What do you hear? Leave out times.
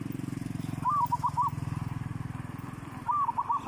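Zebra dove cooing.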